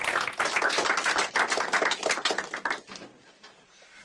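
Audience applauding: a dense patter of many hands clapping that thins out and dies away about three seconds in.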